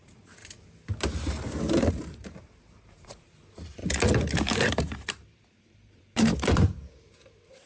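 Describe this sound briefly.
A freezer drawer and hard plastic food containers being handled.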